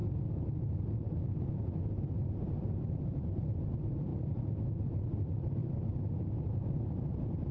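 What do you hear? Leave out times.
Cabin noise of a Boeing 747-400 in its climb after takeoff: a steady low drone of the four engines and the rushing airflow, unchanging throughout.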